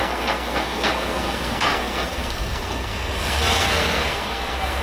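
Chevrolet Silverado pickup towing a boat trailer, its engine running as a steady low hum, with several sharp knocks and clanks in the first two seconds and a brief rush of hissing noise about three and a half seconds in.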